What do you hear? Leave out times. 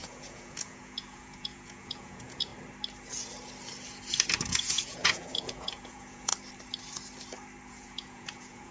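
Paper rustling as an old instruction booklet's pages are handled and turned, in a few longer patches, with many short, sharp clicks scattered irregularly in between.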